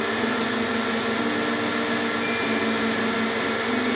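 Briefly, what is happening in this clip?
CDC 9-track tape drive running its self test: the steady whir of its air pump.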